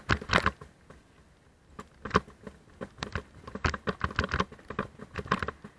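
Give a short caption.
Mountain bike clattering and rattling as it rides down a stony trail and over wooden planks.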